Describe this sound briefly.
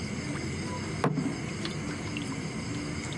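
Water swishing and washing along a small boat as a large bamboo-framed scoop net is pushed through the river.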